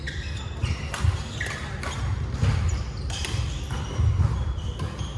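Badminton rally on a wooden sports-hall court: sharp racket strokes on the shuttlecock and short shoe squeaks on the floor, a handful of each, with footfalls and the hall's echo.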